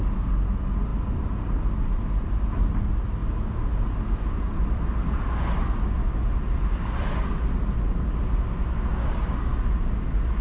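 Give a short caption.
A car driving along, giving a steady low rumble of engine and tyre noise.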